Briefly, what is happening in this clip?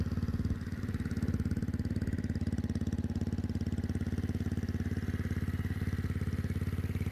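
GY6 single-cylinder four-stroke scooter engine in a Honda Ruckus, running steadily at idle with an even, unchanging tone.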